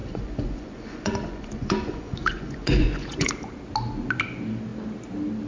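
A slotted spoon scooping potato cubes out of a glass bowl of water and tipping them onto a towel. There is a string of clinks against the glass, wet drips and soft taps, loudest about halfway through.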